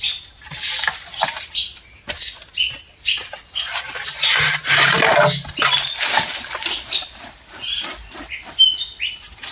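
Small birds chirping in short calls, over the rustle and crunch of footsteps on dry leaf litter. About four and a half seconds in comes a louder rustling clatter lasting a second or so, as wooden poles are set down on the dirt.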